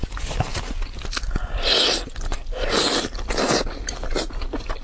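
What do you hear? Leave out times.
Close-miked eating sounds: noodles slurped and soft food chewed with wet mouth noises, coming in many short, irregular bursts.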